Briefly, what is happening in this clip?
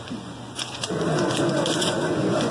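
Gift wrapping paper crinkling and rustling, with scattered light clicks of a plastic toy lawn mower being handled in its box.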